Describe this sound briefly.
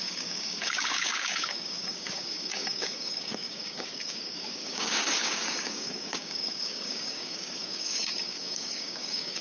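Grass and weeds rustling in short bursts several times as someone moves and reaches through them, over a steady high-pitched insect chirring.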